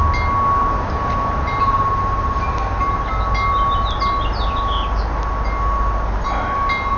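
Outdoor birds chirping in short calls repeated about every half second, with a quick run of sliding twittering notes in the middle, over a steady high-pitched ringing tone.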